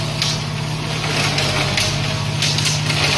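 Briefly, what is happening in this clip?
New Holland TCE 50 tractor's diesel engine running at a steady speed, a constant low hum, with a scatter of short sharp crackles and ticks over it.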